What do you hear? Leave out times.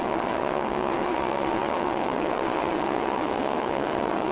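The full field of NASCAR Sprint Cup stock cars at full throttle on the green-flag start, their V8 engines merging into one very loud, dense wall of engine noise.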